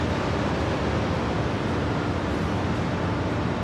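First-generation Amtrak Acela Express train rolling slowly along the platform as it arrives: a steady rumble with a faint constant hum.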